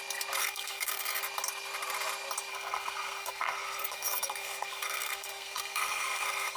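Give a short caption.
A spatula scraping and clicking as it spreads and smooths whipped cream over a cake, with many small irregular clicks and rubbing sounds over a steady hum.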